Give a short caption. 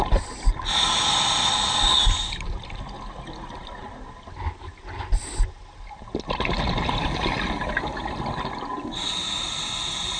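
Scuba diver breathing through a regulator underwater.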